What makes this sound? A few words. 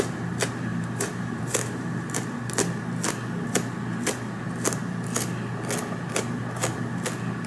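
tweezers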